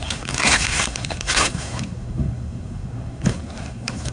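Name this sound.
packaging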